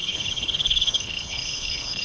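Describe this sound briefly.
Night insects chirping.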